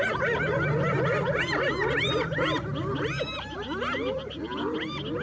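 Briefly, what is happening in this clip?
A group of spotted hyenas calling over one another: many overlapping high, short yelping and giggling calls that rise and fall in pitch, continuing without a break.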